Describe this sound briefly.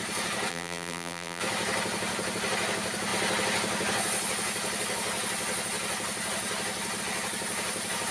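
Sawmill saw and its engine running steadily, with a constant hum and a high hiss, while rough log slabs are fed through the blade.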